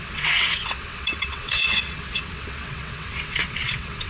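Steel parking-brake bar being slid into place between drum brake shoes: a short scrape about half a second in, then several light metal clicks and clinks, with a couple of faint ticks later.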